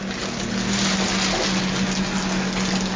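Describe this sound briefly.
Honeycomb tissue-paper ball decoration handled by hand, folded flat and opened out: crackling and rustling of the paper.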